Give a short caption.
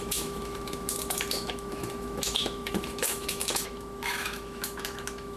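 Handling sounds at a kitchen counter: a rustle and a few knocks.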